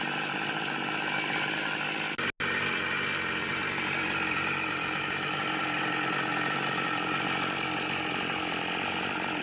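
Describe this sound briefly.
1981 OS Max 40 SR two-stroke glow engine with an Irvine 40 muffler, turning a 10x7 propeller, running steadily at high speed on a test bench, its pitch slowly wandering up and down.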